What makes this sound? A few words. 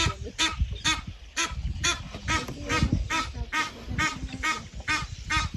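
duck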